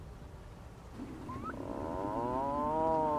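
Atlantic puffin giving one long call that starts about a second in and rises and then falls in pitch over roughly two and a half seconds, with a short upward note just before it.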